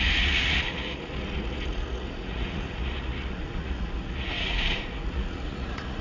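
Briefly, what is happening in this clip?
Wind rushing over a helmet-mounted camera on a moving motorcycle, over a steady low engine and road rumble.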